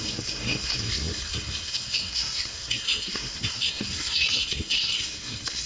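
Many swiftlets twittering, short high chirps packed close and overlapping, over a low irregular rumble on the microphone.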